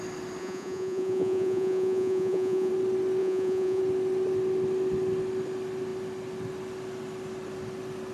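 Fendt Rogator 932 self-propelled applicator running, heard from inside its cab: a steady mechanical hum with a constant whine, which grows louder about a second in and eases back down about four seconds later.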